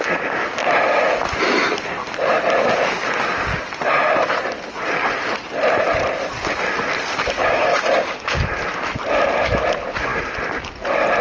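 Heavy, rhythmic panting breaths close to the microphone, roughly one breath a second, the sound of hard exertion on a steep trail.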